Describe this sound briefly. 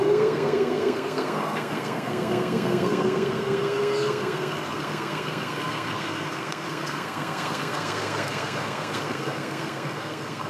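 Engine idling at low speed.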